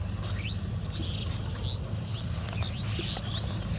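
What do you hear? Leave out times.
Small birds chirping over and over in quick, short calls, over a steady high hiss and a low rumble.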